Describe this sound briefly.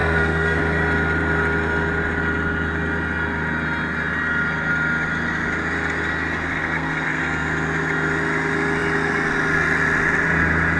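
Rural King RK24 compact tractor's diesel engine running steadily as it drives, pulling a pine straw rake through brush.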